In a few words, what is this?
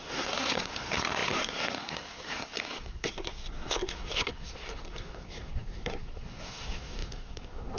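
cookware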